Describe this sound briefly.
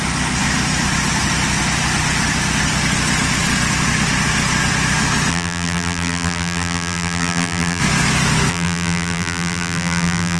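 Engine of an SP-10 blueberry harvester running steadily while its spoked shaker drum works through the bushes, with a noisy mechanical rattle over the low engine note.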